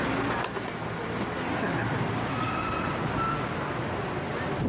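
Steady street traffic noise, with a few sharp clicks in the first second and a half.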